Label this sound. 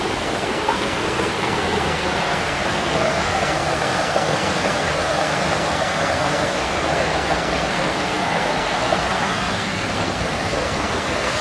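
stream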